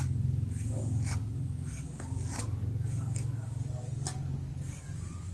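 Comb drawn through long hair in a series of short scratchy strokes, roughly one every half second to second, over a low steady hum.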